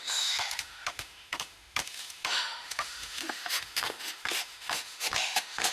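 A knife chopping on a wooden board in quick, uneven strokes, about two to three a second: pork being hand-minced for momo filling.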